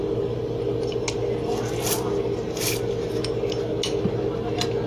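Hand-held metal lime squeezer pressing limes: a few soft clicks from its hinged metal cups and a couple of short hissing sounds, over a steady low hum.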